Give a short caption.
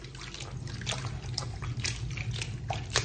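A wet, soapy wig being squeezed and kneaded by hand in a basin of water: quiet, irregular squelches and crackling of lather and bubbles over a faint low rumble.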